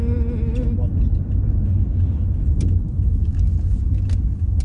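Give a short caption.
Car driving, heard from inside the cabin: a steady low rumble of engine and road noise.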